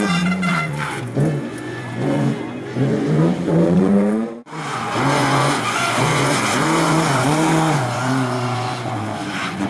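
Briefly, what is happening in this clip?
Rally car engines revving hard and changing gear as the cars pass at speed, with some tyre squeal, in four short stretches split by abrupt cuts to silence.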